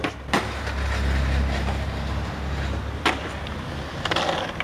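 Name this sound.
skateboard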